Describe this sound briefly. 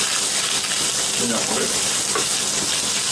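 Flaked salmon sizzling as it fries in a non-stick pan, uncovered, with a wooden spatula stirring and scraping it now and then; it is being fried until crisp.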